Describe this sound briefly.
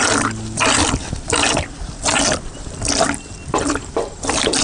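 Cow being milked by hand.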